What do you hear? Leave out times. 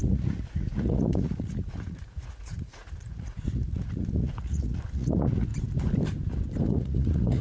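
Footsteps on a dirt hiking trail, with wind buffeting the microphone in uneven gusts.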